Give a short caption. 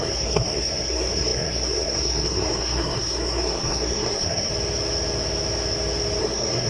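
Steady background noise: a constant high-pitched whine over a low hum and an even hiss, with no distinct knocks or clicks.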